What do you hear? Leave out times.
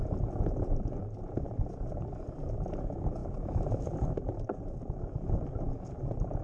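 Mountain bike ridden over a rough dirt and gravel trail, heard from a handlebar-mounted camera: a steady rumble of tyres on the ground and frame rattle.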